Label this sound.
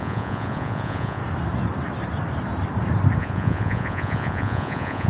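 duck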